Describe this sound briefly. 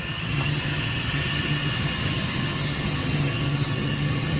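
UDI/RC U12S small electric RC helicopter flying overhead.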